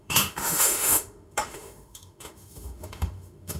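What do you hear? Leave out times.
Plastic vegetable chopper being handled: its blade grids and frame clatter and click against each other and the wooden tabletop in irregular knocks.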